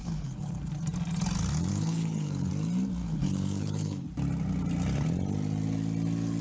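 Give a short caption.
Car engine revved hard again and again, its pitch climbing and falling with each push, as the car spins its wheels in dirt trying to drag a tree stump out on a rope.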